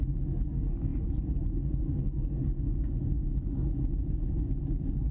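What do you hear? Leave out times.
Steady low rumble of a jet airliner in flight, engine and airflow noise heard from inside the cabin.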